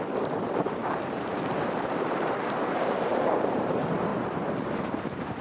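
Strong storm wind buffeting the microphone as a steady rushing noise, with heavy rain and rough surf mixed in.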